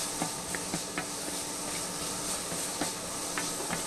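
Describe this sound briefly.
Food sizzling on a hot street-stall griddle: a steady hiss with scattered sharp clicks and pops.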